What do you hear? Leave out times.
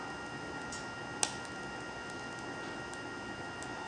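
BioLite CampStove burning wood with its small electric fan running steadily, a thin whine over the low rush of the fire, with a couple of sharp pops from the burning wood.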